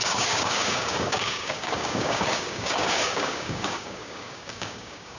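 Bare feet scuffing on foam training mats and the rustle of a heavy karate gi as a man walks and drops into a fighting stance: a string of short swishes and scuffs that thin out and fade over the last two seconds.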